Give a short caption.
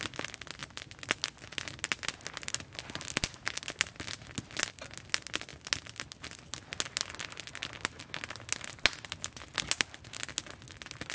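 Small wood campfire crackling and popping, a dense irregular run of sharp snaps.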